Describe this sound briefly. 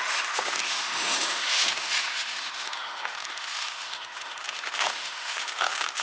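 Reflective foil bubble insulation being handled, folded and rolled, crinkling steadily with sharp crackles scattered through.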